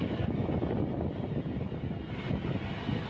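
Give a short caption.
An engine running steadily at a constant speed: a low droning hum under a rough rushing noise.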